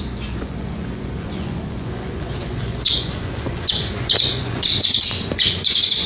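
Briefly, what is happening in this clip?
Crested jay (cililin) calling in its 'tembakan' style: a single loud, high call.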